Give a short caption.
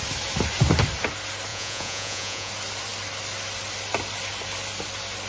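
Ground onion paste sizzling steadily as it fries in hot ghee in a stainless steel pan.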